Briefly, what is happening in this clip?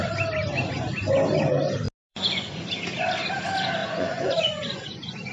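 A bird calling in the background.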